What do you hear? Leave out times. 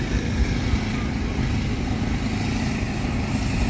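Wind buffeting the microphone outdoors: a low, irregular rumble with small gusty flutters.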